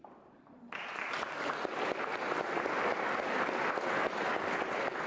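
Audience applauding, the clapping breaking out about a second in and keeping up steadily.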